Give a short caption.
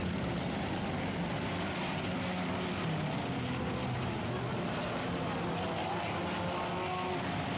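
A field of enduro stock cars racing around a dirt oval, many engines running at once, their pitch rising and falling as cars accelerate, lift and pass.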